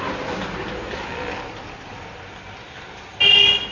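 A vehicle passing, its rumble slowly fading, then a short, loud horn honk about three and a half seconds in.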